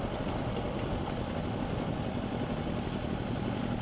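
Motorcycle engine running steadily at low revs as the bike rolls slowly in traffic, under a steady hiss of wind and road noise.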